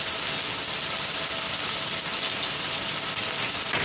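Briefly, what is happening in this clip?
Beef burger patties frying in a cast iron skillet, a steady sizzle and crackle.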